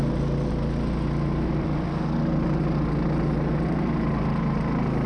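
Homemade snow vehicle's 20 hp engine running steadily through a Safari variator while driving through snow on a slope.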